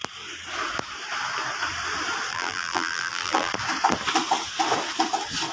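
Water running in a steady rush for a few seconds, then giving way to a few light knocks and clicks.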